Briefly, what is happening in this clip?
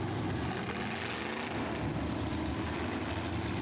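Engines of full-size demolition derby cars running loudly under load, revving up now and then.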